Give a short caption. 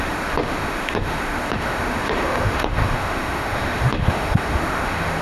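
Machete blade chopping into a wooden stick held upright against the ground.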